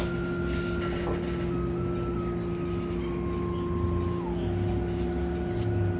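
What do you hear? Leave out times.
MAN city bus driving, heard from on board.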